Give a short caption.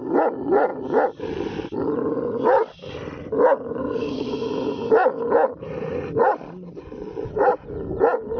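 Kangal shepherd dogs in an aggressive standoff.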